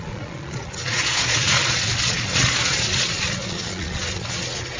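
A plastic bag worn as a glove crinkles and rustles while the hand squeezes and scoops wet minced shrimp paste in a bowl. It starts about a second in and eases off near the end.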